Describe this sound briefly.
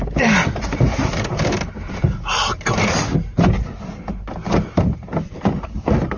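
Plastic dashboard trim panel of a Honda Civic Type R FN2 being pulled and worked loose by hand: irregular clicks, knocks and scrapes of plastic against plastic as a stuck clip at the back resists.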